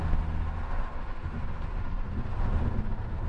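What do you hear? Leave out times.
Cabin sound of a VW Jetta 2.0 TSI's turbocharged four-cylinder engine running under way, with steady road rumble. The engine note shifts in pitch several times as the car speeds up and changes gear.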